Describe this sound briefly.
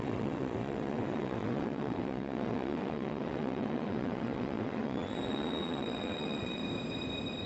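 JR 115-series electric multiple unit departing, its motors and wheels running steadily as the train pulls out along the platform.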